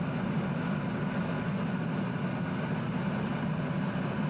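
Airliner cabin noise heard from inside the plane during the approach to landing: the engines and airflow make a steady, even drone.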